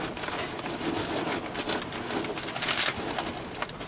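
Plastic bubble wrap and loose packing peanuts crinkling and rustling as a wrapped item is pulled out of a cardboard shipping box, with a louder crackle about three seconds in.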